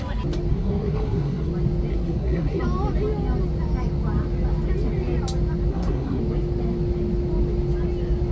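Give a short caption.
Airliner cabin noise.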